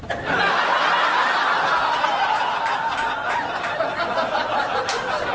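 Audience laughing at a stand-up punchline: a roomful of laughter that swells about half a second in and slowly dies down.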